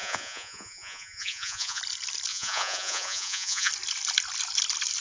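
Water trickling and splashing from a black rubber hose held in a hand. The sound gets fuller about a second in.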